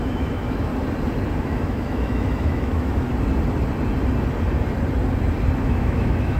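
Steady rumble of a double-stack container train's cars rolling over the rails in the distance.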